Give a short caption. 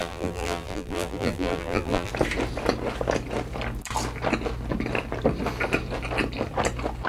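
Close-miked eating of fast food: steady chewing with crunchy bites and a dense stream of small mouth clicks and crackles.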